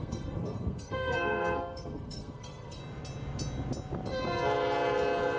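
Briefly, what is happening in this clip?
Metra commuter train's diesel locomotive sounding its multi-tone air horn for a grade crossing.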